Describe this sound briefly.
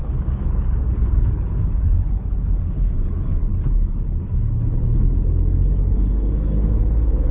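Cabin sound of a 2021 Toyota Aygo's 1.0-litre three-cylinder VVT-i engine under way, with engine pitch climbing and dropping repeatedly as it accelerates and shifts, over steady low road rumble.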